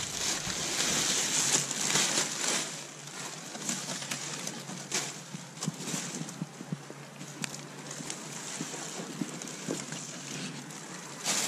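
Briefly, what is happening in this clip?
Rustling, crinkling and knocking of cardboard boxes and packaging being rummaged through in a dumpster, many irregular crackles over a steady hiss.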